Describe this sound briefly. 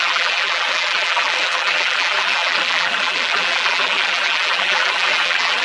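Steam locomotive out of sight in the trees, giving off a steady rushing hiss of steam.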